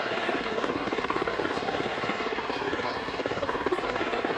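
HH-60 Pave Hawk military helicopter flying past, its rotors beating in a rapid, steady rhythm.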